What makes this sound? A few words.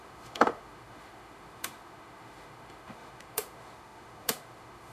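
sewing machine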